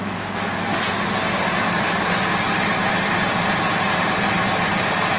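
Kitchen range hood fan running with a steady hum, with a single light clink about a second in.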